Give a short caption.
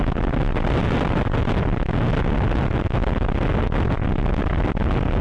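Steady rush of wind and running noise from a motor scooter riding at speed. Loud and unbroken, with no clear engine note standing out.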